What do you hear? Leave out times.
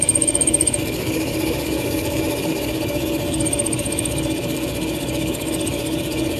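Small-hole EDM drill sparking a 0.15 mm tube electrode into stainless steel: a high-pitched whine over the steady hum of the machine.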